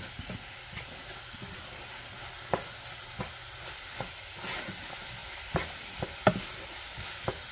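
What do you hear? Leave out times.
Chopped peppers, tomato and onion frying in a nonstick pan: a faint steady sizzle, with a spatula stirring and giving scattered light scrapes and taps against the pan.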